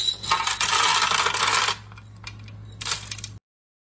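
Pearl beads pouring out of a glass jar into a clear plastic box, rattling and clattering for about two seconds. A short clatter follows near three seconds, then the sound cuts off suddenly.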